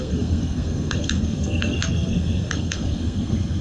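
JioPhone keypad buttons pressed by thumb: about seven short, sharp clicks, mostly in quick pairs, over a low steady hum.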